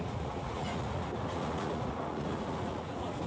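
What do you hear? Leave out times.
Passenger train carriage running along the track, heard from a barred coach window: a steady rumble and rush of air, with the clickety-clack of wheels over rail joints coming as irregular sharp clicks.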